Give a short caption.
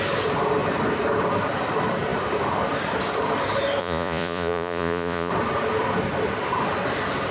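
Triple-expansion steam pumping engine (the Sir William Prescott) running slowly, heard from among its moving rods and plungers.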